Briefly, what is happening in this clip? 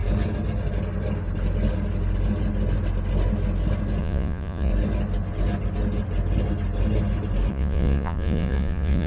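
Car engine running steadily at low speed, a low rumble.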